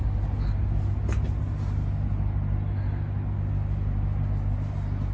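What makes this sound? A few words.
truck engine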